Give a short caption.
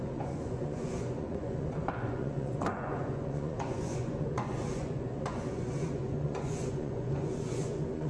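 Steady hum of commercial bakery equipment, with repeated short metallic clicks and knocks from sheet pans and oven racks being handled.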